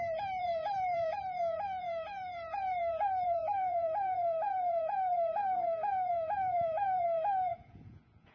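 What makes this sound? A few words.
siren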